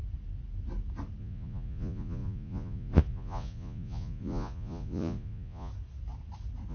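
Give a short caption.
Sakura Pigma Micron fine-tip ink pen scratching on watercolor sketchbook paper in quick, irregular short strokes as a sketch is drawn, over a low steady hum.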